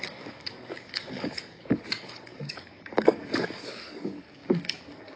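Mukbang eating sounds: scattered chewing and lip-smacking clicks, with small taps and rustles of rice and greens being eaten by hand from plates.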